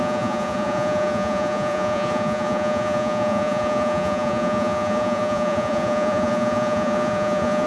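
Steady machine hum with a fixed whine of several unchanging tones, holding level throughout.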